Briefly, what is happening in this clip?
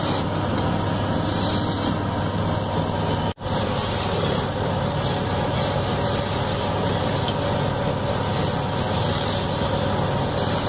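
Wood lathe motor running with a steady hum while a hand-held turning chisel cuts into the spinning wooden sofa-leg blank, the cutting giving an uneven scraping over the hum.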